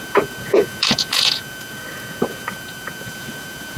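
A few light clicks and taps of LEGO plastic pieces being handled, scattered over the first three seconds, with quiet between.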